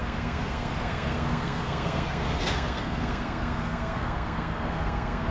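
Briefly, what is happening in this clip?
Car driving: steady road and engine noise with a low hum.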